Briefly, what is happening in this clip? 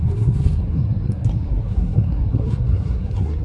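Cabin noise of a Toyota car on the move.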